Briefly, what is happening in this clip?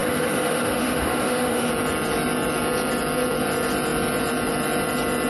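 Stepper motors of a 3D-printed robot arm humming steadily with several high tones while the arm moves slowly.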